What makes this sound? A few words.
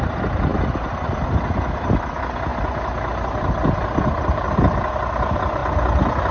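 truck engine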